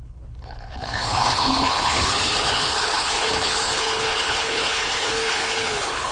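Cordless drill with a 1/2-inch bit boring through drywall: the motor spins up with a rising whine about half a second in, runs steady for about four seconds, then winds down near the end.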